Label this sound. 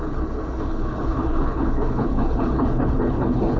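freight train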